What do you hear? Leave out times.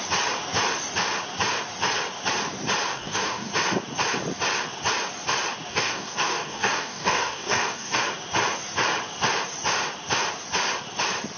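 Standing JNR C10 steam tank locomotive letting off steam: a loud steady hiss that pulses in an even, unbroken rhythm, typical of the locomotive's steam-driven air pump working while it waits at the platform.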